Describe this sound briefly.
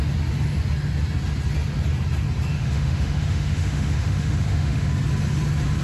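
Freight train of tank cars, hoppers and flatcars rolling past close by, a steady low rumble of steel wheels on rail.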